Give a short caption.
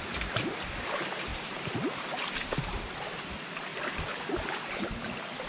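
Feet wading through a shallow forest stream: irregular small splashes over running water, with low rumbles of wind on the microphone.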